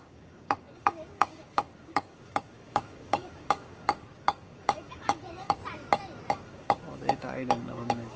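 Hammer striking over and over on a stone slab, in steady even blows about two and a half a second.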